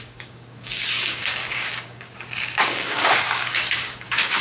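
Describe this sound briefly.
Crinkling and rustling of a clear plastic peel-and-stick adhesive sheet being handled and laid onto the back of a jigsaw puzzle, in irregular crackly bursts.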